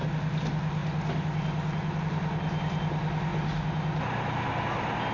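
Fire truck engine running steadily at the fireground, a loud even drone with a fast pulsing beat; its tone drops slightly and shifts about three and a half seconds in.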